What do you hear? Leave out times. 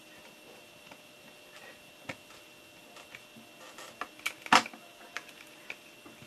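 Scattered light clicks and taps of laptop parts being handled and fitted during reassembly, irregular.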